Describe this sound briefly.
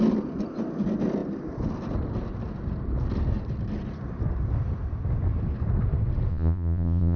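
Land yacht rolling at speed, its wheels and frame giving a continuous rough rumble, with wind noise on the microphone.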